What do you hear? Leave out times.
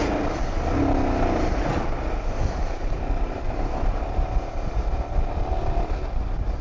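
Motorcycle riding along the road, its engine running under loud, steady wind and road rush.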